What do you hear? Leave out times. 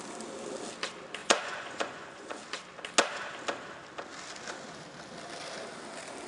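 Skateboard wheels rolling on asphalt, a steady rolling noise broken by a series of sharp clicks and clacks.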